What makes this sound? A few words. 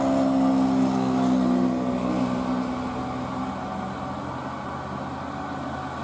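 truck engine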